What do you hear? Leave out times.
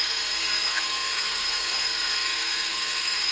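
Handheld rotary tool running steadily at high speed, its small bit polishing a steel part from a sewing machine's presser-bar assembly: a continuous even whine with no pauses.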